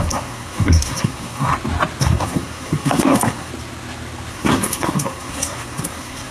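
Great Weimar puppy (Great Dane–Weimaraner cross) pouncing and scrabbling on carpet: scattered soft thumps and scuffs, the loudest about three seconds in, growing sparse in the second half.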